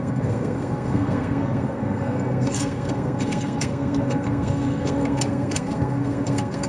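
Light metallic clicks and clinks of a steel camshaft locking tool being fitted and shifted onto the camshafts, starting about two and a half seconds in and coming several close together near the end, over a steady low hum.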